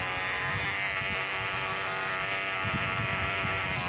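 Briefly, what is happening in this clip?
Radio-controlled catamaran speedboat's motor running steadily with a high buzzing whine, over churning, splashing water from its run.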